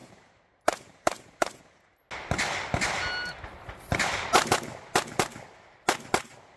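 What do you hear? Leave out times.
A fast string of pistol shots during a USPSA stage run, mostly fired in quick pairs, with a few short pauses between bursts.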